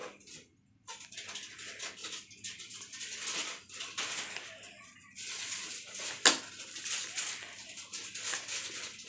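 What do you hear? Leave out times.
A utility knife scraping and cutting at the edge of a cardboard smartphone box, with rustling handling noise and several sharp clicks and taps.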